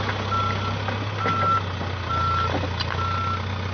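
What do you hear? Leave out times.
Case backhoe loader's diesel engine revving up and down as it scoops rock, with a few knocks of rock against the bucket early on.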